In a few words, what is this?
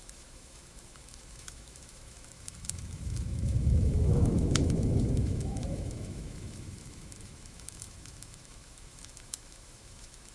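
thunder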